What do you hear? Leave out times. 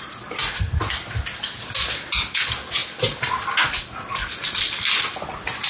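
Two dogs moving about close by, with scattered soft clicks and taps.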